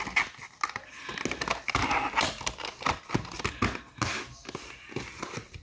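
Paper insert rustling and a string of sharp plastic clicks and knocks as a VHS cassette and its insert go back into a plastic clamshell case and the case is shut, with a denser rustle about one and a half seconds in.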